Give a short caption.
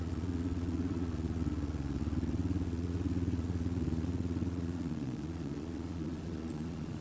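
An engine running steadily.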